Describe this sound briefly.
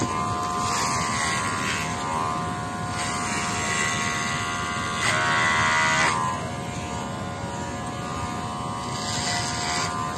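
Baorun P2 battery pet hair trimmer buzzing steadily as it clips a dog's coat.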